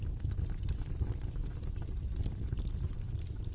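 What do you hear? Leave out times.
Wood log fire burning in a fireplace: a steady low rumble of flame with frequent, irregular sharp crackles and pops from the burning logs.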